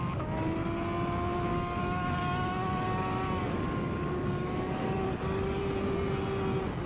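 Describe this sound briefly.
2016 BMW S1000RR's inline-four engine at full race pace, heard from the bike.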